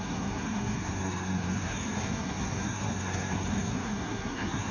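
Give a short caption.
Rice combine harvester's diesel engine running at a steady speed, a constant low drone with no change in pitch.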